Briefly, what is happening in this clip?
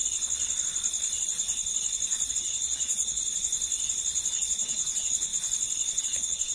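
Steady, high-pitched chirring of crickets, unbroken throughout, with a few faint eating sounds of rice and fried silkworms being handled and chewed.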